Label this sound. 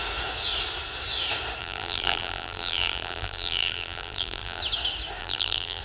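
songbird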